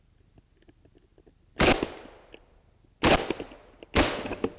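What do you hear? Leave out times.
Three loud gunshots from a Benelli hunting gun fired close to the microphone.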